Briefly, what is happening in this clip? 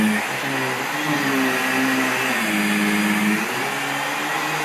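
Dyson vacuum cleaner running with its main cleaner head worked back and forth over fabric couch cushions.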